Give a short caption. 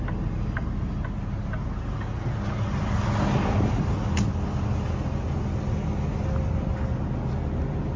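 Steady low hum of an idling diesel truck engine.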